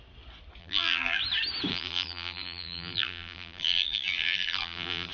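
Southern pig-tailed macaque screaming: a long high-pitched wavering scream starting about half a second in and lasting about two seconds, then a shorter one about three and a half seconds in.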